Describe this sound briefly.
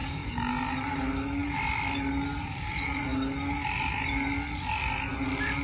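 A chorus of banded bullfrogs (Asian painted frogs) calling after heavy rain.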